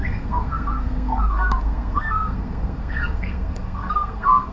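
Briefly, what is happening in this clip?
Australian magpie singing.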